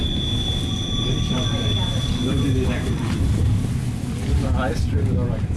Berninabahn, Ansage der Aussicht ins Puschlav
Berninabahn, Rhätische Bahn von Berninapass bis Tirano Italien, Durchsage der Aussicht, Weltkulturerbe